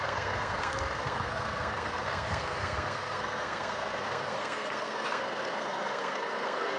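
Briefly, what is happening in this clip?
Heavy-haul truck and long blade-transport trailer rolling slowly past.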